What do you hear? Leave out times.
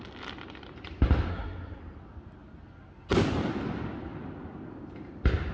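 Aerial firework shells bursting.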